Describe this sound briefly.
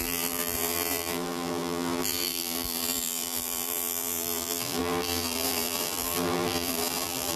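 A Scheppach bench grinder runs with a steady motor hum while a rusty steel bayonet blade is pressed against its abrasive wheel. The grinding noise rises and falls as the blade is worked.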